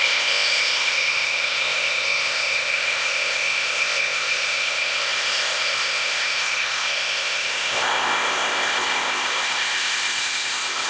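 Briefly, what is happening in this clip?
GE J79 turbojet of a jet-powered Freightliner semi drag truck running at high power, a steady high whine over a loud rushing noise.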